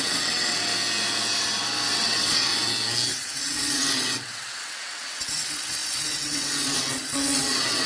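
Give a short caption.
Small angle grinder with a thin cutting disc cutting steel plate: a steady motor whine and the hiss of the disc biting into the metal. It eases off briefly a few times as the cut is guided around the curve.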